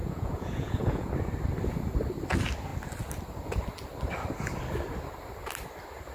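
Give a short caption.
Footsteps on broken concrete and loose rubble, with a few sharp clicks of debris underfoot, over a steady rumble of wind on the microphone.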